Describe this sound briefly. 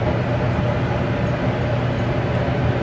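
Steady hum of a fan or kitchen appliance.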